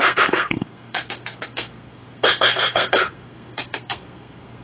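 Cat making rapid clicking, smacking mouth sounds close to the microphone, in four short bursts of quick clicks.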